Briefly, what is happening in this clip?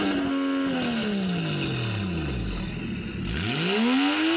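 Toyota Chaser JZX100's turbocharged straight-six revved hard for an exhaust sound-level test: a few quick blips.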